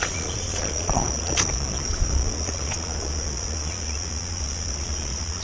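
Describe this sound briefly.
Insects drone with one steady high-pitched note, joined by a few short chirps and some light clicks.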